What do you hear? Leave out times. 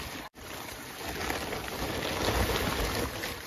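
Water gushing steadily from an electric pump's outlet pipe, a rushing splash, broken by three short cuts.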